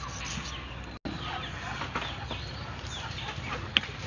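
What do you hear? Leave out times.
Chickens clucking in the background.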